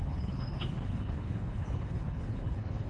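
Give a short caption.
Road traffic heard from a moving motorcycle.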